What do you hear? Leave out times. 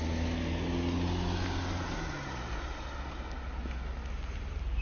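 A motor vehicle driving past on a wet, slushy road: engine note falling in pitch as it goes by.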